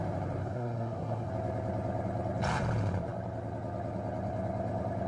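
A 1969 AMC Ambassador SST's 343 cubic-inch V8 idling smoothly through its dual exhaust, heard at the tailpipe, with one brief blip of the throttle about two seconds in before it settles back to idle.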